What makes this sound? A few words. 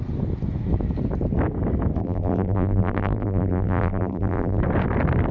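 wind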